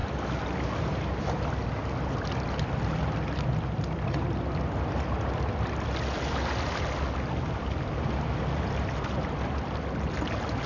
西子灣風景區, Kaohsiung County - The waves move
Sound of the waves, Beach
Zoom H2n MS+XY
22 November, ~14:00